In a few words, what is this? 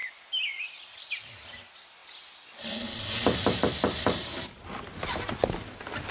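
birds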